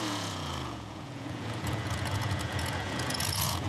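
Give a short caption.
Pro Stock 4x4 pulling truck's engine at full throttle under the weight sled, its pitch sagging as the load builds.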